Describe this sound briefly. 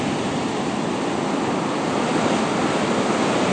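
Ocean surf breaking and washing up a sandy beach.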